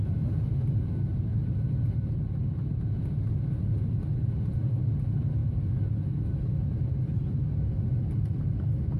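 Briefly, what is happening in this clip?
Airliner's jet engines at takeoff power, heard inside the cabin from a window seat beside the engine: a steady, loud, low-pitched noise through the liftoff and initial climb.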